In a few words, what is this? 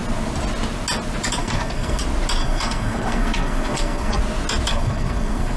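plastic clips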